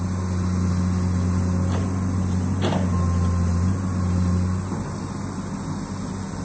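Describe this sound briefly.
Hydraulic excavator's diesel engine running, its low drone swelling and easing in stages as the hydraulics take load.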